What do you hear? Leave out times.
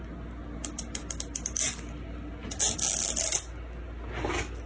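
A red wrapper being peeled and picked off a small plastic toy capsule: scattered small crinkles and clicks.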